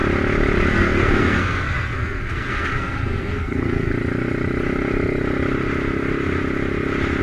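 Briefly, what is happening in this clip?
Stomp pit bike's small single-cylinder four-stroke engine running under throttle as it is ridden over rough dirt and grass, the revs dropping away and picking up again several times.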